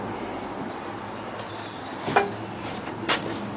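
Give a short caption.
Clothes being stuffed into a front-loading washing machine drum: soft rustling of fabric.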